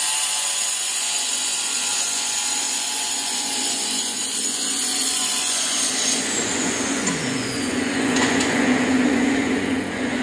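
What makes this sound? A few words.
angle grinder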